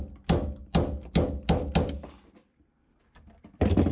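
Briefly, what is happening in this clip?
Irregular knocks and thunks from work under a kitchen sink: gloved hands clearing grease from the drain pipe into a plastic bucket.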